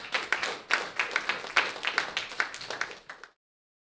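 Audience applauding, with many claps, which cuts off suddenly about three and a half seconds in.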